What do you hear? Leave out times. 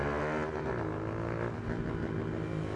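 Motorcycle engine running while riding.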